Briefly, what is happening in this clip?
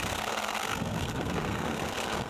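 Quadcopter's four electric motors and propellers buzzing loud and close, heard from the camera mounted on the drone in flight.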